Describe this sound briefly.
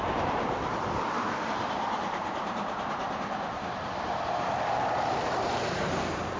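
A train running along the line: a steady rolling noise of wheels and wagons on the track with a light clatter, swelling and easing a little.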